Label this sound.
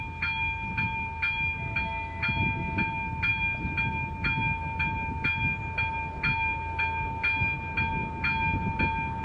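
level crossing bell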